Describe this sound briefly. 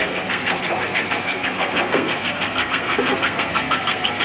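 Scroll saw running and cutting a curve through a wooden board, its blade driven rapidly up and down by a reciprocating wooden arm. The result is a steady mechanical sound with a fast, even rhythm.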